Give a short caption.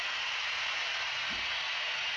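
Long HO-scale model coal train rolling along the track: a steady, even rushing noise of many wheels on rail, with no engine tone.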